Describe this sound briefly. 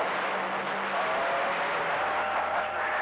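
CB radio receiver audio.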